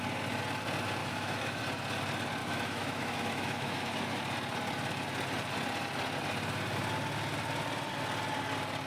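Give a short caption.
Fortschritt RS09 tractor's diesel engine running steadily under way, heard from the driver's seat.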